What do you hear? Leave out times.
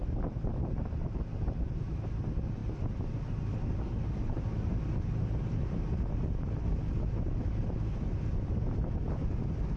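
Wind buffeting the microphone over the steady low drone of an outrigger boat's engine running under way, with water rushing past the hull.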